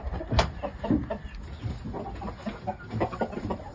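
Shamo gamefowl clucking in short scattered calls, with two sharp knocks in the first second.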